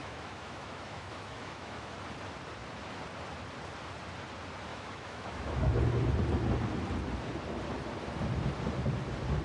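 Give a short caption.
Steady heavy rain.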